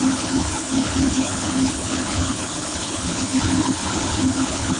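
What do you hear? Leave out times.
Compressed-air spray gun hissing steadily as it sprays paint onto a car body panel, over a steady low hum.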